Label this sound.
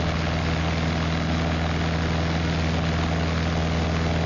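airplane engine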